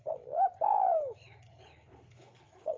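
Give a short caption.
Male spotted dove cooing.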